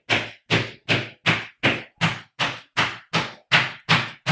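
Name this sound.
jumping feet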